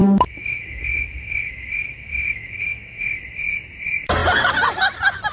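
Cricket-like chirping: a steady run of short, high chirps, about two to three a second. Near the end the chirping stops and a louder, noisier mix of sound takes over.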